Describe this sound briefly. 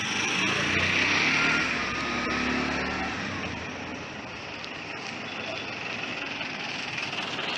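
Street traffic: a car drives past close by.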